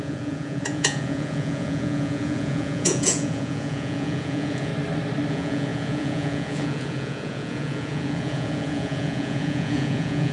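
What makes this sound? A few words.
pot and utensil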